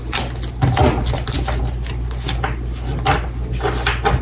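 Tarot cards being handled and turned over: small rustles and clicks, with one sharper tap about a second in, over a low steady hum.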